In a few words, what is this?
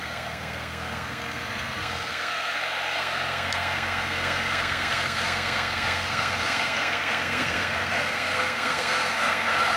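tractor engine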